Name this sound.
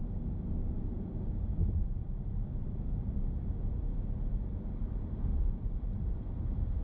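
car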